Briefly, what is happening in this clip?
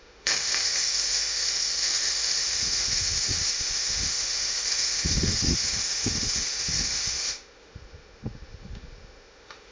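MIG welder arc running a bead on steel plate.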